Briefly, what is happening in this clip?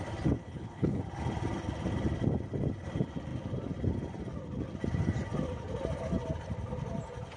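Wind buffeting the phone's microphone on an open embankment: a loud, uneven low rumble that surges and drops irregularly.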